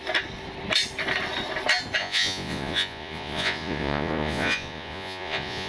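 Rapid metallic clicks and clanks as a ratchet strap spool is cranked with a steel bar, cinching a galvanized wheel-lift scoop down on a tow truck, with a faint steady hum underneath.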